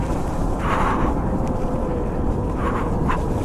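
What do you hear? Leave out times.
Talaria X3 electric dirt bike's motor whining steadily while riding along a dirt trail, its pitch wavering slightly with the throttle, under a rumble of wind noise on the microphone.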